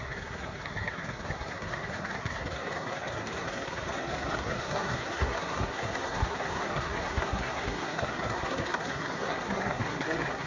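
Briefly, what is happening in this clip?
Small engine of a ride-on miniature train running steadily as the train travels along the track.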